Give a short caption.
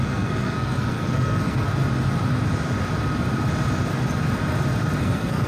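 Model train rolling along an overhead track with a steady rumble of wheels on rails that swells a little as it passes. A faint steady high tone runs underneath.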